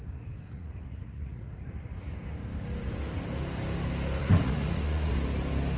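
A motor vehicle's engine running with a steady low hum that grows louder about halfway through, and a single sharp knock near the end.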